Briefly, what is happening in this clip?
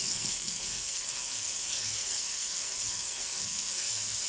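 Flour-coated chicken strips deep-frying in hot oil in a frying pan: a steady, even hissing sizzle.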